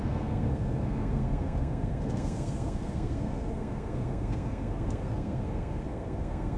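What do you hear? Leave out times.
Steady low rumble of road and engine noise inside a moving car.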